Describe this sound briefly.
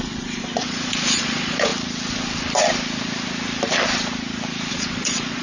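Fried noodles being tossed and turned in a wok with metal utensils.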